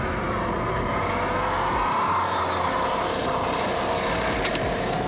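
Pontiac Turbo Trans Am doing a burnout: engine held at high revs while the spinning rear tyres squeal, the pitch wavering up and down.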